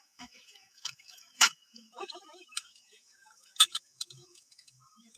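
Hands rinsing small anchovies in water in a stainless steel bowl: a handful of faint, scattered clicks and wet taps, the two clearest about one and a half and four seconds in.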